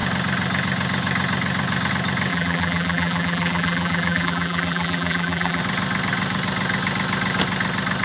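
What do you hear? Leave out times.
Kubota L35 tractor's diesel engine idling steadily.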